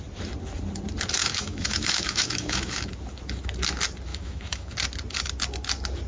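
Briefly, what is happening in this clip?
A Rubik's Cube being turned quickly by hand: runs of rapid plastic clicks as the layers snap round, in bursts with short pauses between them.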